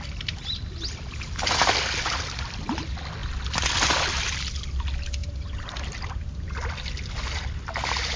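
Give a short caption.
A hooked herabuna (Japanese crucian carp) thrashing and splashing at the water's surface in repeated bursts while being played in. The fish is foul-hooked by the dorsal fin rather than hooked in the mouth.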